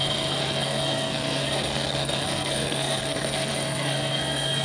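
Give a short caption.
CH-146 Griffon twin-turbine helicopter heard from inside the cabin: a steady drone from rotor and turbines with a constant high whine.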